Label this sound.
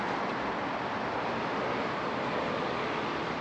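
road traffic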